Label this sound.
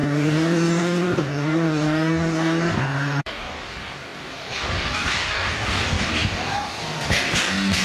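rally car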